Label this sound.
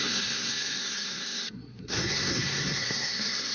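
power tool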